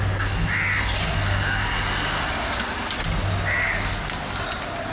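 Crows cawing a few separate times over a low steady hum.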